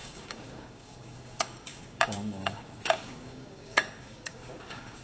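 Serving utensils clinking and tapping against stainless-steel buffet trays and a plate as rice is scooped and served: about eight sharp clinks at irregular intervals, the loudest near the middle.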